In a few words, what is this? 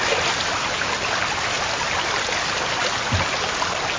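stream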